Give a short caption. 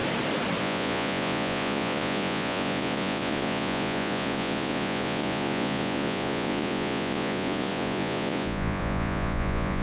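Fast-flowing river rushing through a narrow gorge: a loud, steady hiss of running water.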